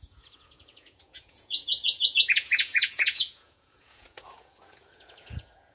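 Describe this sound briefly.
Nightingale singing.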